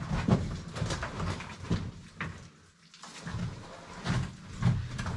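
Scuffling and scraping of boots and clothing against rock, with small knocks, as a person clambers past a rock-filled ore chute in a mine drift. It goes quiet for a moment about halfway through.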